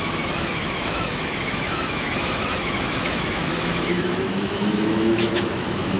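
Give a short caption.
Harley-Davidson Street Bob's V-twin engine idling at a standstill.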